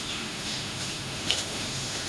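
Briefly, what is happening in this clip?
Eating by hand from a steel plate: chewing and fingers working the food on the plate, heard as a few short sharp clicks.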